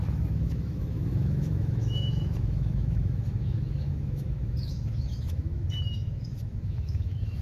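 Steady low rumble of background noise, with two short high chirps about four seconds apart and a few faint clicks.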